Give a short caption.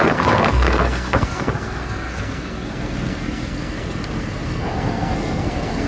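Car driving along a seaside road, its running noise mixed with wind buffeting the microphone.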